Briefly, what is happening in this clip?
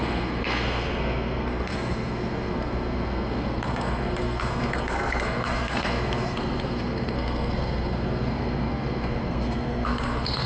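Table tennis warm-up rally: the plastic ball clicks off paddles and the table in a steady back-and-forth. A steady low hum runs underneath.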